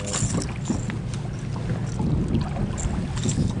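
Choppy lake water lapping and splashing against the side of a boat as a hooked largemouth bass is drawn in at the surface, with a few brief splashes.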